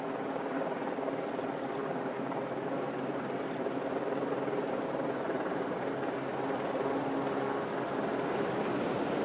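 Diesel-electric locomotive, JR Kyushu's DF200-7000, running steadily as it approaches: a constant drone with several held pitches.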